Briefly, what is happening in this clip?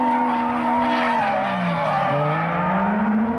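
Drift car engine held high in the revs while its rear tyres squeal through a long slide.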